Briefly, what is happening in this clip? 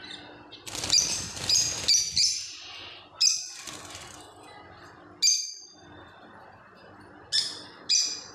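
Caged rosy-faced lovebirds giving loud, shrill, high-pitched chirps.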